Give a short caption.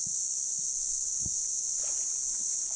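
A steady, high-pitched insect chorus, one unbroken buzz that sets in abruptly and holds level throughout.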